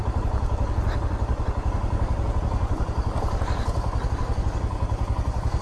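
Motorcycle engine running at low speed, a steady low pulsing, as the bike rolls slowly over a gravel parking lot.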